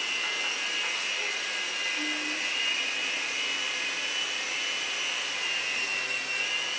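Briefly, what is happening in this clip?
Electric motor and rotors of a MiniFlyer 4-channel mini RC helicopter in flight.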